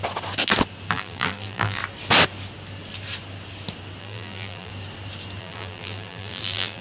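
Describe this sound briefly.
Scattered scrapes and light taps in a dish as chopped bell pepper is pushed in among grated courgette and onion.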